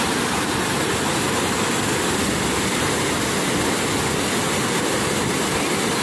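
Canal water rushing steadily through an opening in a concrete bridge or sluice, churning white as it falls into the water below.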